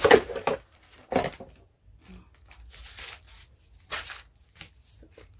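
Paper and cardboard packaging rustling and crinkling as it is handled, in a few short bursts, the loudest at the start.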